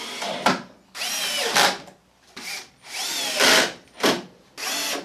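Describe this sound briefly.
Cordless drill driving screws into the wooden shelf bins.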